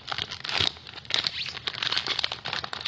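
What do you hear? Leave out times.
A foil trading-card pack wrapper being torn open and crinkled by hands in latex gloves.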